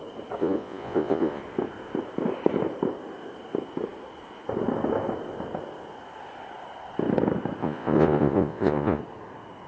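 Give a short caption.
Fireworks display: a rapid, irregular string of bangs and crackling pops from bursting shells.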